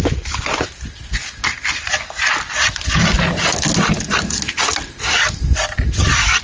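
A hand rubbing and sweeping over a layer of loose sand, making irregular gritty scraping strokes.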